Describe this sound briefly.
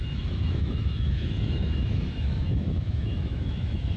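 Small jet aircraft's engine running as it rolls along the runway.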